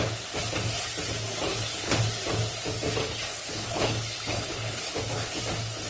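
Wooden spatula stirring chopped onions, tomatoes and garlic frying in oil in a clay pot, with a steady sizzle and repeated irregular scrapes against the pot. A low hum sits underneath.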